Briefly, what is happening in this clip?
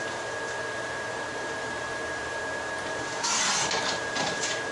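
Sliding paper trimmer cutting cardstock.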